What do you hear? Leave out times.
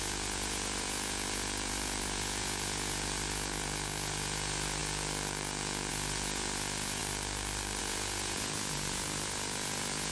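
A steady low droning hum under an even hiss, with no distinct events.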